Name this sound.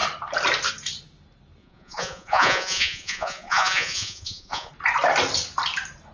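water splashing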